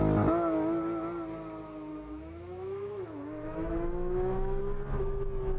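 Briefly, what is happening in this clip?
Porsche 911 GT3 RS's naturally aspirated flat-six revving up sharply on a launch-control start and pulling hard under full acceleration.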